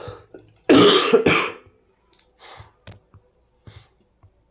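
A person coughs about a second in, two quick harsh bursts with a breath just before them, followed by a few faint clicks.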